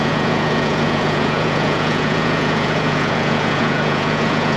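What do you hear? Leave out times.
A powered board saw machine running with a steady drone.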